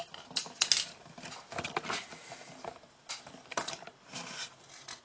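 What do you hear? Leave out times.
Handling noise: irregular clicks and light knocks of hard objects being moved about on a workbench.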